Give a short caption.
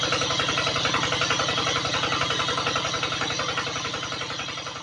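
Small motor of a miniature model water pump running with a fast, even buzzing rattle as it draws water through its hose.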